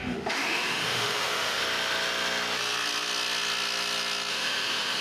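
Milwaukee M18 Fuel cordless jigsaw starting up and cutting a sheet panel along a guide rail: the motor spins up to a steady whine and cuts off abruptly near the end. A short knock comes right at the start.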